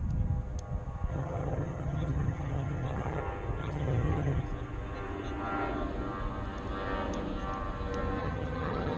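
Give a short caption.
An aircraft passing overhead.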